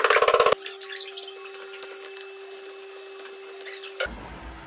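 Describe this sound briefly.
Electric pottery wheel humming steadily while a loop trimming tool scrapes ribbons of leather-hard clay from the foot of a small cup.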